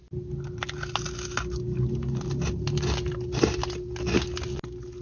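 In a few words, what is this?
snack wrapper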